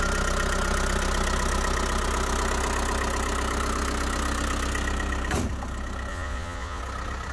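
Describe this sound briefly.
Toyota Land Cruiser BJ43's 3.0-litre B four-cylinder diesel idling steadily.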